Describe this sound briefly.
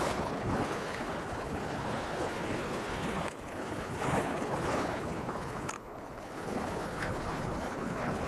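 Surf breaking on a rocky reef shore and washing over the low rocks, a continuous rushing of water, with wind buffeting the microphone.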